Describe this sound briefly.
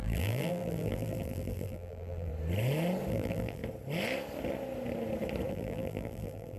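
2014 Chevrolet Corvette Stingray's 6.2-litre LT1 V8 idling and revved again and again through its quad exhaust. Each blip rises quickly in pitch and falls back to idle, about eleven in all.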